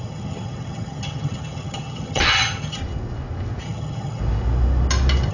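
Kitchen knife cutting an onion on a cutting board: a few sharp knocks of the blade against the board, the loudest a little under two and a half seconds in, and a small cluster of clicks and a knock near the end.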